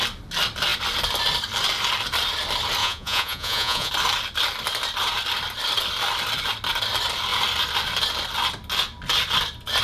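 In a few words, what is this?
coffee grinder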